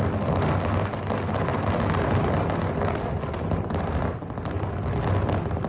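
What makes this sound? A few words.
firecrackers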